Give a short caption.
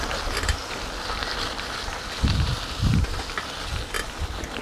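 Wind rumbling on a GoPro's microphone while riding.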